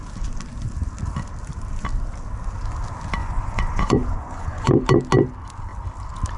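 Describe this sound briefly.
Cooking sounds: a pot and utensils knocked and stirred, with liquid sounds. Scattered sharp clinks and clatters.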